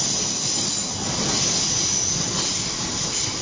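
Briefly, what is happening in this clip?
Railway passenger coaches' wheels squealing as the train moves slowly round curved track.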